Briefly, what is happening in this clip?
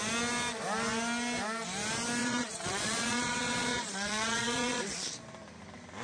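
Tuned two-stroke racing scooter engine revved hard at a high pitch.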